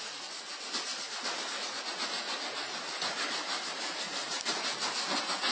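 Cloth rubbed briskly back and forth over a velvety-napped Lancel leather handbag, working in cleaning cream: a scrubbing hiss in quick, even strokes, several a second.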